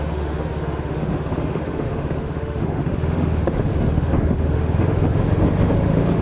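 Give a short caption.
Motorcycle engine running steadily while riding, with wind rushing over the microphone.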